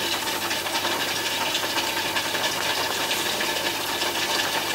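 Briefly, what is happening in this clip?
Aquarium pump running with a steady low hum, along with faint bubbling and small crackles from aeration in the tank.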